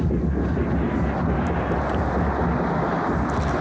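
Stadium crowd noise at a football match: a steady, even din from the stands, with no single shout or whistle standing out.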